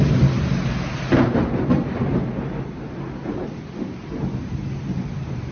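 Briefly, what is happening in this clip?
Heavy rain pouring steadily.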